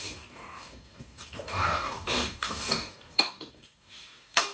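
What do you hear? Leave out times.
Spoons and chopsticks clinking against bowls, a pan and a metal serving tray during a meal, in irregular sharp clicks with softer eating noises between them.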